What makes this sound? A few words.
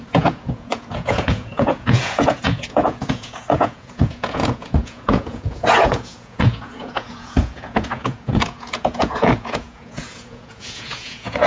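window tinting work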